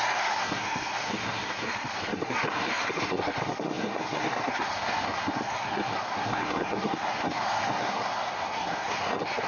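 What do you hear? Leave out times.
Heavy truck engine running steadily.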